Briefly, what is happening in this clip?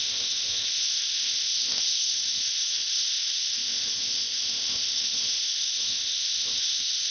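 Timber rattlesnake rattling in a steady, high buzz, the defensive warning of a snake agitated at being handled. A few low rustles and knocks come from the handling.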